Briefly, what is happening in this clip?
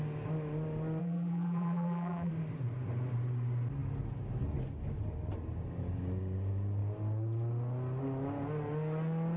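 Mazda MX-5's four-cylinder engine breathing through individual throttle bodies, heard from inside the cabin while driving. The engine note climbs under acceleration and drops back at each gear change or lift, several times, with stretches of steady cruising between.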